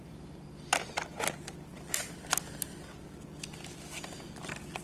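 Handling noise from a plastic VHS-C camcorder and its remote being turned over in the hands: a string of light clicks and knocks, most of them between about one and three seconds in, over a steady low hum.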